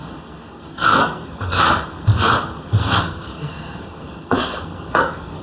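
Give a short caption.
Short scraping and rubbing strokes of a hand trowel working thinset mortar and setting ceramic subway tiles on a shower wall.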